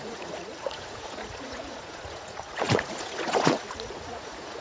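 Shallow stream running over rocks, with two loud splashes of water about three and three and a half seconds in.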